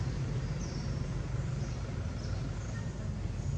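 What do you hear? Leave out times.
Steady background noise with a low hum, and a few faint, short, high chirps scattered through it.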